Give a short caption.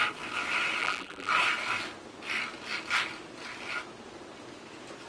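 Roller blind being pulled down over a window.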